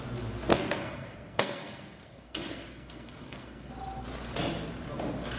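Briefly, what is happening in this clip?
Rattan swords striking shields and armor in heavy armored sparring.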